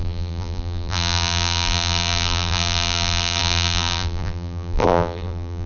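Cordless screwdriver running in two bursts of about a second and a half each, back to back, driving a screw. About a second later comes a single sharp knock, the loudest sound here.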